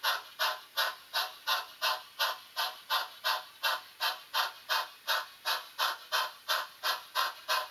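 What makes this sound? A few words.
model locomotive sound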